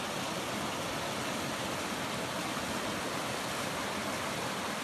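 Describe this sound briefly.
Small waterfall pouring down a narrow chute in layered rock into a pool: a steady rush of falling water.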